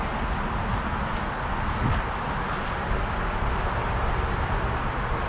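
Steady outdoor background noise, mostly a low rumble with no single clear source.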